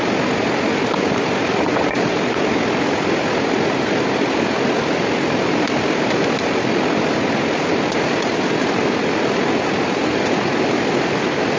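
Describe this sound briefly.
Stones clicking and knocking, with wet clay patted on by hand, as a stone fireplace is plastered with mud, over a steady rushing background.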